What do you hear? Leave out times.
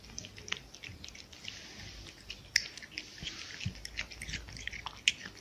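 A cat chewing and licking soft food off a plate: faint, irregular, wet smacking and clicking mouth sounds, with a few sharper ticks.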